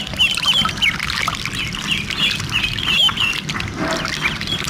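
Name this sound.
duckling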